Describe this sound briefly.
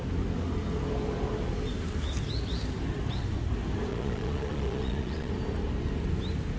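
Outdoor background.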